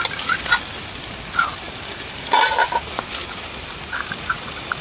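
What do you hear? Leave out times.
Small stick campfire crackling, with scattered sharp pops and clicks over a faint steady hiss. Light clinks and knocks of a metal canteen and a tin can being handled, with one louder clatter late on.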